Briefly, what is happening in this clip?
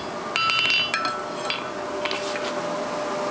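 Hand hammer blows on red-hot mild steel on an anvil, in quick ringing clusters, forging the clefts for a double cleft forge weld. Between the two spells of hammering, a forge blower runs as a steady rush of air with a whine, growing louder.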